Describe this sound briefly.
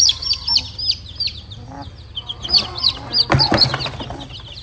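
Newly hatched chicks peeping.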